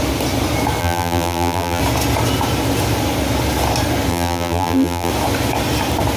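Gram-flour batter stirred in a steel bowl: irregular clicks and taps of the spoon against the bowl, over a steady low background hum.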